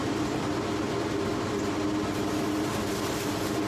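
A steady mechanical hum holding a few constant pitches, with faint rustling in the second half.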